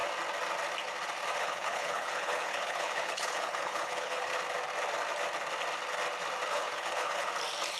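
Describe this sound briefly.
Modified Hot Wheels booster's small electric motor running steadily, its spinning tyre wheels whirring, powered at 3 volts from a 1-amp adapter. Sharp clicks and knocks as die-cast toy cars are fed in and fired out onto the plastic track.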